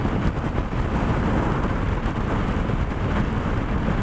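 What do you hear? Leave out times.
Heavy wind noise on the microphone as a Yamaha NMAX V2 scooter is ridden at speed, with the scooter's engine running underneath.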